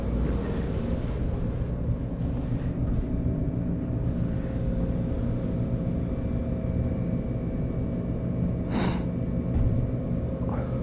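Steady low mechanical hum and rumble with a few faint steady tones, with a brief rustle just under nine seconds in.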